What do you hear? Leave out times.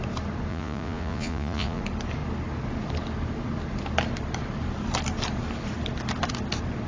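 Metal airgun pellet tin being handled while its seal tape is peeled off: scattered sharp clicks and taps.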